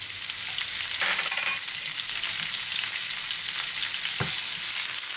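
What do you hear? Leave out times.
Hot oil sizzling steadily in a non-stick pan as curry leaves, green chillies, ginger and cumin fry for a tempering. A spatula stirs them.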